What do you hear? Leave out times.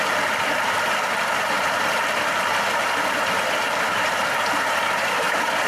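Steady, even rushing of water, unchanging throughout.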